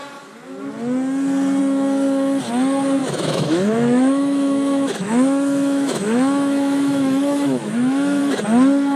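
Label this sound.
snowmobile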